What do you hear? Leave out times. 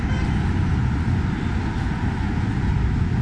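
Steady rumble of city street traffic, cars and buses passing on a busy avenue.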